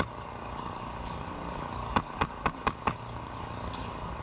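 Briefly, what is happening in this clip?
Airsoft guns firing over a steady background hiss.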